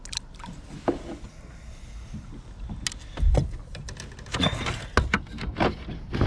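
Kayak being paddled and handled: clicks and knocks against the hull, a heavy low thump a little past halfway, then several splashy paddle strokes, the loudest near the end.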